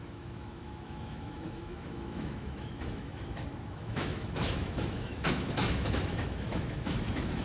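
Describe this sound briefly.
R46 subway train running past on the tracks, its wheels clicking rapidly over the rail joints over a heavy rumble.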